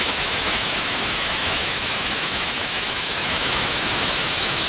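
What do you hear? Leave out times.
A high-speed rotary tool with a small abrasive stone grinding rusty steel, its motor whining at a steady pitch.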